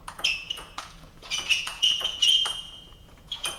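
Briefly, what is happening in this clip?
Table tennis ball clicking off the table and the rackets in a short rally.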